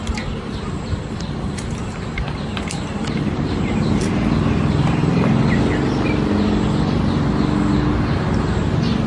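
Outdoor ambience with birds chirping now and then. From about three seconds in, a low steady drone joins in and holds to the end.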